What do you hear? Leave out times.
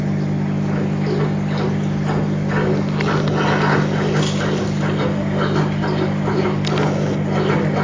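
Aquarium pump and filter running with a steady low hum, while water bubbles and trickles with many small crackling ticks.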